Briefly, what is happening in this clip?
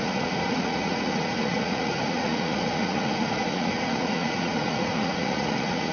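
A steady mechanical hum with several fixed tones, like a motor or appliance running without change.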